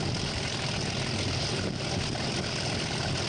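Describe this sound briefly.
Class 37 diesel-electric locomotive's English Electric V12 diesel engine running steadily as the locomotive moves along the line, heard from beside the cab.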